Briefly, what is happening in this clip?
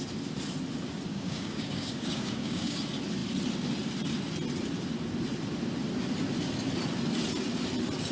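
Freight wagons rolling past at close range.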